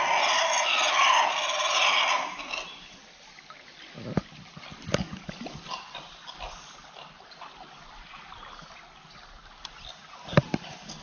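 A loud, harsh animal call from the forest canopy that stops about two and a half seconds in. Afterwards only faint water and a few light knocks, the loudest two near the end.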